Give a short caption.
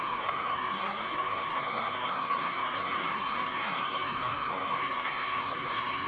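B-52 Stratofortress bombers taxiing, their turbofan engines giving a steady high whine over a rushing noise.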